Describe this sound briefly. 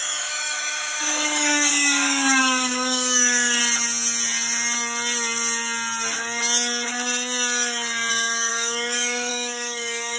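Cordless oscillating multi-tool with a metal-cutting blade running continuously as it cuts through a metal dash support bracket.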